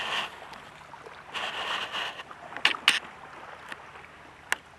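Small waves lapping softly at a sandy shore, swelling and fading every second or two, with a few sharp clicks about three seconds in and again near the end.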